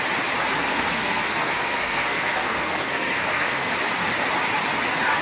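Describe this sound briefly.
Heavy rain pouring steadily, a dense, even hiss of water hitting the street, cars and roofs.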